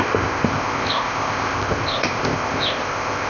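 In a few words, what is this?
door handle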